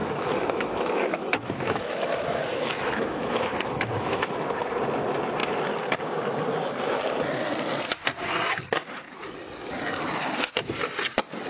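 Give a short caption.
Skateboard wheels rolling over a rough, worn skatepark surface in a steady gritty roar, broken by many sharp clacks of boards popping, slapping and landing.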